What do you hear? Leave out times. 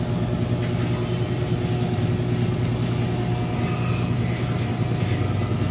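Corded electric hair clippers buzzing steadily as they cut a customer's hair.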